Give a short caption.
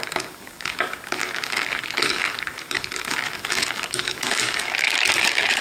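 Metal straw stirring an iced drink in a tall glass: ice cubes clinking and rattling against the glass and straw.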